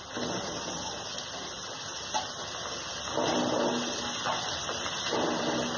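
Raw chicken pieces sizzling as they go into hot mustard oil and golden-fried onions in a kadhai. The frying hiss starts about half a second in and surges louder twice, about three and a half and five seconds in, as more pieces are added.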